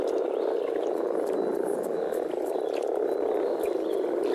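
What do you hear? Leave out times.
Chorus of many male European common frogs (Rana temporaria) calling together at a spawning pond. It is a continuous deep grumbling made through their vocal sacs, the males' breeding-season mating call.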